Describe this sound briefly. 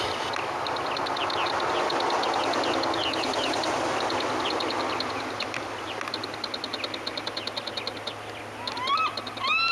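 Birds chirping.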